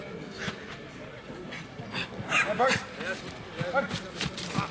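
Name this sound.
shouting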